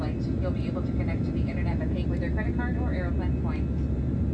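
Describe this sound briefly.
Jet airliner's engines running steadily, heard from inside the cabin as a constant low rumble, with indistinct voices over it.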